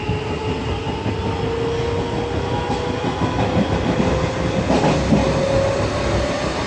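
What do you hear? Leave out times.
Odakyu 8000 series electric train with field-chopper-controlled DC traction motors accelerating, heard from inside the car. The motor whine rises steadily in pitch over wheel and track running noise.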